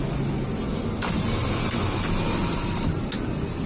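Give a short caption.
Electric power window of a 2016 Toyota Calya running.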